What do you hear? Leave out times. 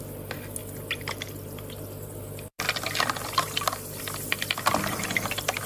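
Water trickling and dripping, with irregular clusters of small splashes and clicks over a steady low hum.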